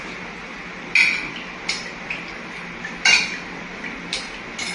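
Metal spoon and fork clinking and scraping against a ceramic plate of rice while eating: about six sharp clinks, the loudest about a second in and just after three seconds in.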